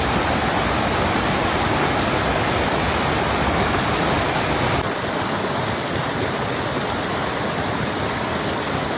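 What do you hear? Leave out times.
Steady rush of a rocky mountain stream, white water pouring over boulders and down cascades.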